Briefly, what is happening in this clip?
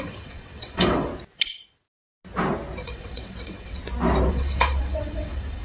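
A masked lovebird tapping and clinking about a shallow glass dish of water, with scattered short knocks throughout.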